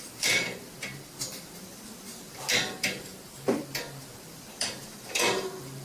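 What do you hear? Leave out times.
Metal slide-bolt latch and wire-mesh door of a cat cage clicking and rattling as a cat paws at the bolt: irregular sharp metallic clicks.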